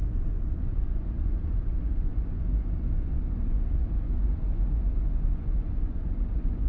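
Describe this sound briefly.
Steady low rumble of road and engine noise inside the cabin of a 2010 Chevrolet Captiva 2.0 VCDi diesel while it cruises.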